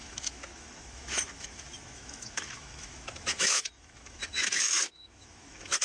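DeWalt 20V cordless drill spinning out a transmission bolt through a socket, run in two short bursts a little under a second apart, the second one longer. Before that, a few light metallic clinks from the socket and tools.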